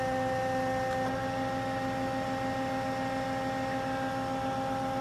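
Hyd-Mech V18A vertical band saw running, a steady machine whine made of several held tones that steps slightly higher about a second in, as its work table slides.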